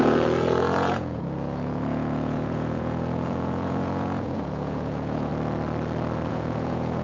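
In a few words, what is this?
motorcycle engine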